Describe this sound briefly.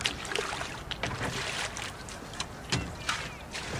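Water splashing and sloshing around a small rowboat, with a string of sharp knocks and clicks from things being handled in the boat.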